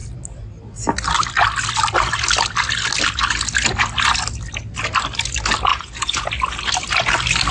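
Bathwater splashing and dripping in a plastic tub as hands scoop it up and pour it back down. A run of small, irregular splashes and drips starts about a second in.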